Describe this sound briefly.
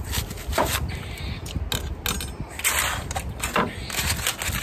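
Chef's knife cutting an onion on a wooden cutting board.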